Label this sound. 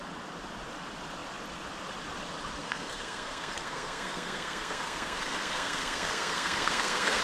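stream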